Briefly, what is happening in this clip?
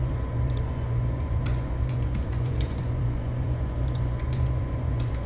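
Irregular bursts of computer keyboard typing, short clicks in quick clusters, over a steady low electrical hum.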